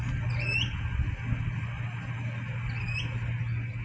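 Adelaide Metro 4000 class electric train standing at the platform with a steady low hum. A bird gives short upward-sliding squawks, about a second in and again after three seconds.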